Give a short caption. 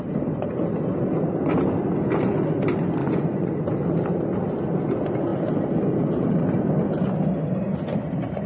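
Backyard ride-on railroad cars rolling along the track.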